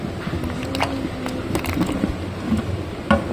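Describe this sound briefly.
Ash gourd cubes dropping one after another from a steel plate into a steel bowl of lime water: several short splashes and knocks, spaced irregularly.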